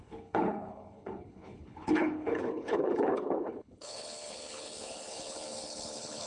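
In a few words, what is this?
metal work tools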